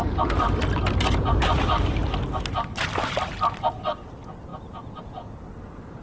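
Ducks quacking in quick repeated series over a low rumble of water or wind; the calling thins out about three and a half seconds in.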